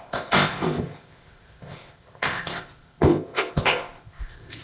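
Several short knocks and rattles from a glass shower door being moved and handled, spaced irregularly.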